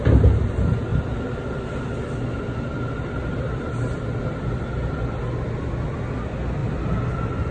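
New York City subway train running: a steady rumble with a loud thump about half a second in and a thin high whine for much of the time.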